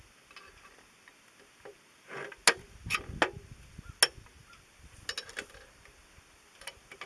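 Sharp metallic clicks and scrapes as a screwdriver works the return springs of a tractor disc brake's ball-ramp actuator back into place on its steel plates. The clicks come in a cluster from about two to five seconds in, with a few more near the end.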